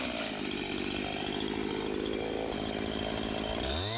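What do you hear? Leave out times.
Husqvarna 345 two-stroke chainsaw with a 20-inch bar cutting into a dead elm log. It idles.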